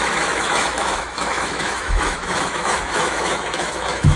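Plastic tarp rustling and crinkling as it is rolled tight around a wooden pole, with one dull low thump near the end.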